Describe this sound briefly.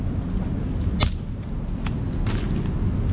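Dry sticks and leaf litter rustling and crackling as firewood is gathered by hand and trampled underfoot.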